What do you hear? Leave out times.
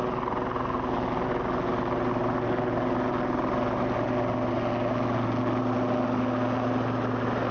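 Sikorsky S-76 twin-turbine helicopter hovering low and setting down, engines and rotors running.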